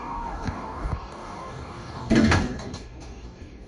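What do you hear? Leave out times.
Schindler 330A hydraulic elevator.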